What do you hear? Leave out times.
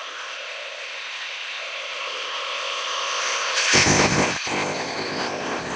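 Angle grinder with a cutting disc grinding a slot into an aluminium door frame.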